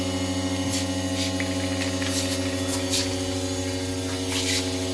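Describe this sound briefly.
Steady electrical hum from an idling brick-force wire mesh welding machine.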